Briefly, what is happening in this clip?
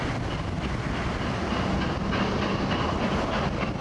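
Steam-hauled train with GWR locomotives 6024 King Edward I and 5029 Nunney Castle running steadily across a bridge, its wheels clattering over the rail joints.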